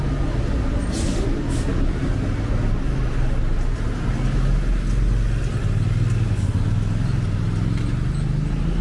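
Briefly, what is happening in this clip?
Road traffic close by: the engines of a city bus, cars and a motor scooter running and passing in a steady low rumble.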